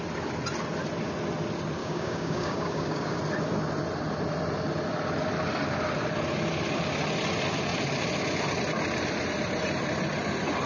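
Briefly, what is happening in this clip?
Diesel engines of a Hitachi excavator and a dump truck running steadily.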